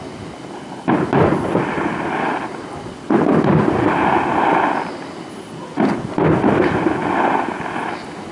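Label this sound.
fireworks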